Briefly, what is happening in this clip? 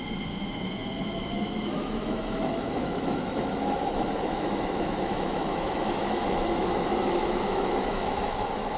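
Keikyu 1000 series six-car electric train pulling out and accelerating past.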